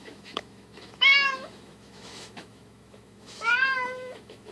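Bengal cat meowing twice: a short, loud meow about a second in and a longer, wavering one about three and a half seconds in.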